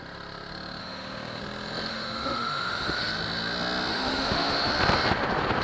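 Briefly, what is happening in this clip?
MZ ETZ 301's single-cylinder two-stroke engine running as the motorcycle rides at low speed.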